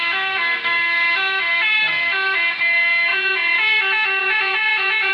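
Bus 'telolet' air horn playing a tune: a loud, unbroken run of short horn notes stepping up and down in pitch.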